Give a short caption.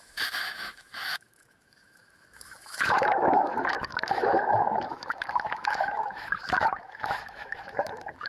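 Seawater splashing and sloshing around a camera dipped in and out of the sea.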